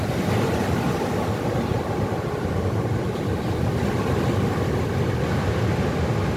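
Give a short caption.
Ocean surf breaking and washing up a beach, a steady rush, with wind rumbling on the microphone.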